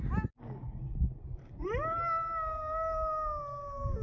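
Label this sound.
child's voice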